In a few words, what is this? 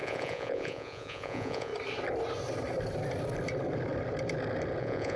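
bicycle riding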